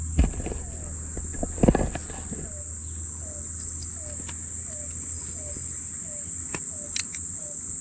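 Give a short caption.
Steady high insect buzz.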